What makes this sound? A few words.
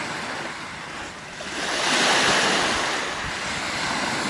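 sea waves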